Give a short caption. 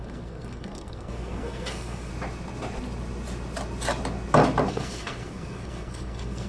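Cooking at the stove: a ladle and spatula knock and scrape against a steel pot and a nonstick frying pan, in scattered clicks.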